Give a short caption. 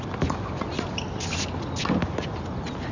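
Footsteps and shoe scuffs of a tennis player moving on a hard court between backhand strokes.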